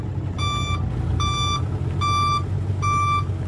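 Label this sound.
reverse alarm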